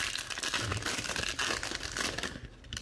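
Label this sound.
foil wrapper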